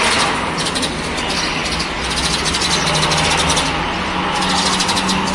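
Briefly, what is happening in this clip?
Many small birds chirping and chattering at once in the trees, a dense continuous chorus that swells and dips.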